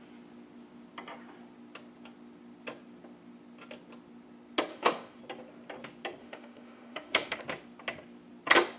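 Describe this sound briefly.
Scattered light metal clicks and taps as a screw is driven into a PCIe expansion card's bracket in a computer case.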